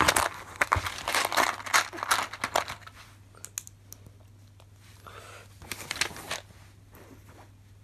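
Loose LEGO pieces clattering and clicking in a cardboard box as a hand sifts through them. It is busiest in the first three seconds, then thins to scattered clicks, with another burst of rattling about six seconds in.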